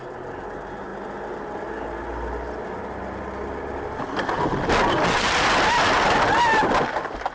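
Dashcam audio from inside a moving car: steady engine and road noise, then about five seconds in a loud, harsh burst of noise lasting about two seconds as the car collides or skids off the road.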